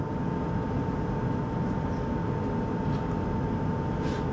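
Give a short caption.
Steady interior hum of a passenger train carriage: ventilation and onboard equipment running, with a constant high tone over an even low rumble.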